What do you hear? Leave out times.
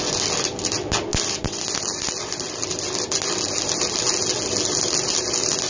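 Stick (shielded metal arc) welding with a mild steel electrode on a 200 amp arc welder.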